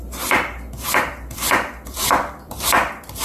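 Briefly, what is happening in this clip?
Chef's knife cutting through Korean radish and knocking on a wooden cutting board: a few scattered cuts.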